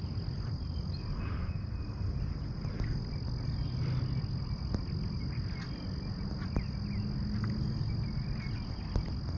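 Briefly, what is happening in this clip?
Insects calling in a steady, unbroken high-pitched drone, over a low rumble on the microphone, with a few sharp clicks.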